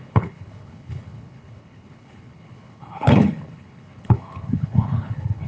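Basketball bouncing twice on hard-packed dirt early on. A louder burst of noise follows, then a sharp knock as the shot strikes the backboard, with a few low thuds after it.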